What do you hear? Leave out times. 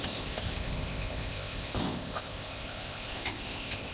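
Hino 500 concrete mixer truck driving slowly past at close range, its diesel engine running with a steady low rumble.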